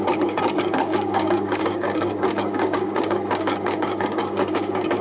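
Electric dough kneader running: its motor hums steadily while the kneading paddle spins a ball of atta dough in the metal pan, with a rapid, irregular run of knocks, several a second. The dough has nearly come together.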